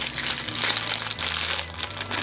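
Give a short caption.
Small plastic wrapper packets crinkling continuously and irregularly as they are handled and opened by hand.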